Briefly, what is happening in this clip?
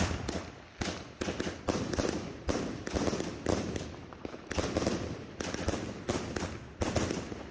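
Aerial fireworks going off in rapid succession.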